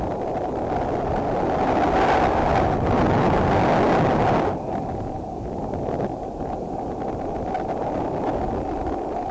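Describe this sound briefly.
Wind buffeting the microphone while snowboarding downhill: a loud, continuous, muffled rumble that swells a couple of times.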